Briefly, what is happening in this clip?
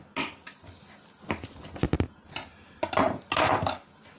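Kitchen knife cutting raw pork into cubes on a plastic cutting board.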